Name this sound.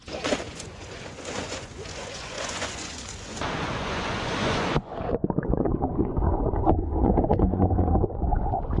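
water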